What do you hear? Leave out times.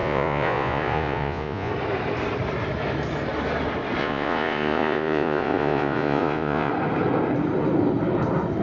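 Jet engines of a formation of four fighter jets flying past in a display, a loud, steady noise.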